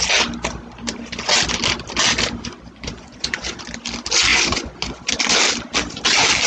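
Sheets of hand-painted paper rustling and crinkling as they are handled and torn, in a run of short bursts with a few longer tearing sounds about halfway through.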